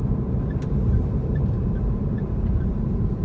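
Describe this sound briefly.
Road noise of a car driving in city traffic, heard from inside the cabin: a steady low rumble of engine and tyres.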